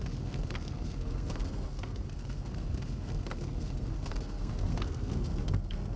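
Large fire burning with a steady low rumble and scattered sharp crackles and pops.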